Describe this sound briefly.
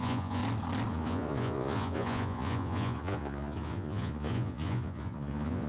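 Harley-Davidson bagger's V-twin engine running loudly and being revved unevenly as the bike rolls out.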